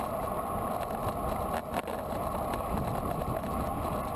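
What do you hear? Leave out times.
Steady rush of wind against the microphone of a camera on a racing bicycle at speed, mixed with tyre and road noise.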